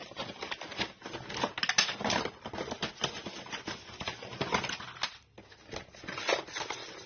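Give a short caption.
Cardboard toy box and its packaging being opened and emptied by hand: repeated rustling, crinkling and tearing of cardboard, paper and plastic wrapping, with short knocks of plastic parts set down on a hard tabletop.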